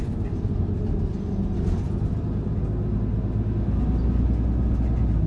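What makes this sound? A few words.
bus engine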